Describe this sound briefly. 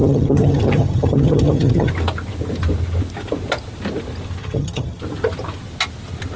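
Melting lake ice crackling and popping.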